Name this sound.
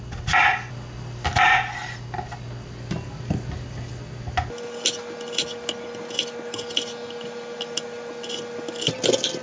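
knife chopping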